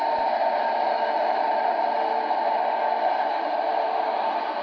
Sound effects > Vehicles
tram driving by3
Sound of a a tram drive by in Hervanta in December. Captured with the built-in microphone of the OnePlus Nord 4.
traffic, tram, track, field-recording